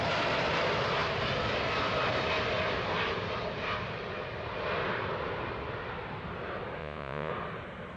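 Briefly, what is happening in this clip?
Jet airliner engines at takeoff thrust, a dense steady roar with a high whine that slowly falls in pitch as the aircraft climbs past. The roar swells and fades several times.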